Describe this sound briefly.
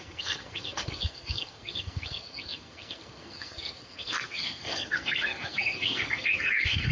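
Songbirds chirping and twittering in quick runs of high notes.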